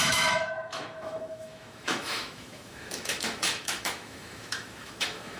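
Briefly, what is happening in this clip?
Bent steel bar being handled and unwrapped from its leather pads: light clicks and rustles.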